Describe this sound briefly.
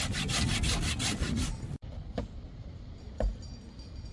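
Hand saw cutting through a wooden pole with rapid, even back-and-forth strokes.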